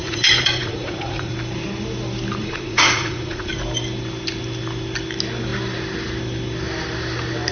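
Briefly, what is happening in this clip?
Metal fork clinking and scraping on a ceramic plate a few times.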